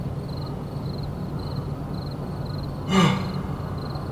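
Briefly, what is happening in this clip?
A person sighing and quietly sobbing: about ten short, breathy catches with a falling pitch, spaced irregularly, over a faint steady hum.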